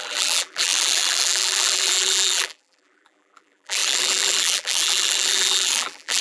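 Power drill boring holes through an aluminium motor mount plate. It runs in two bursts of about two and a half seconds each, with a pause between, then gives a short blip near the end; the motor whine rises as it spins up each time.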